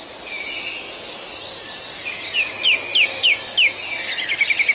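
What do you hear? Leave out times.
Several birds singing.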